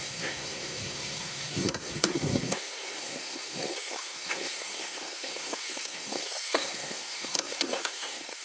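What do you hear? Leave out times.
Metal parts being handled and knocked: scattered clicks and knocks.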